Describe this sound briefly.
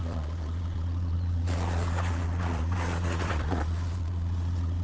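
Snow being swept off a car's hood by hand or brush in a few short brushing strokes.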